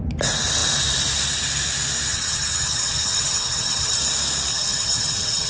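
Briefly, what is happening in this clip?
1500 W handheld fiber laser welder firing on thin stainless steel sheet.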